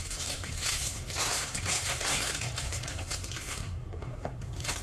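Foil wrapper of a Panini Prizm basketball card pack crinkling as it is torn open by hand: a run of quick crackles, loudest in the middle, with one last crinkle near the end.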